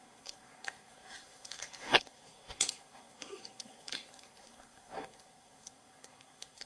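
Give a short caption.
Plastic and paper packaging of a Kinder Joy egg's toy being handled and opened by hand: scattered crinkling, tearing and sharp plastic clicks.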